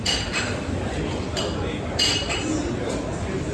Soundscapes > Indoors
Shop intern walla Dutch cash register book shop bar restaurant kitchenware 2026-01 HZA
iPhone 6 stereo recording of Dutch walla in a busy bookshop. Cash register can be heard. Also coffee cups and bar sounds, as this was recorded near the cafe of the store.
ambience, bar, chatter, Dutch, people, restaurant, talking